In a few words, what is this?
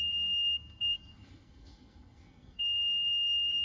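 alarm buzzer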